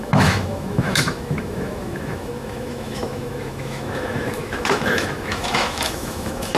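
Handling noise from a film-scanning light panel being moved by hand: a few sharp clicks and knocks spread over several seconds, the loudest about half a second in, with quieter ticks between them.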